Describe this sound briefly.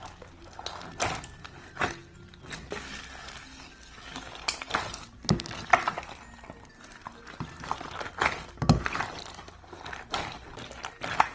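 Clear glitter slime packed with foam beads being squeezed and kneaded by hand in a glass dish: irregular wet squelches, pops and crackles as air pockets burst and the beads crunch.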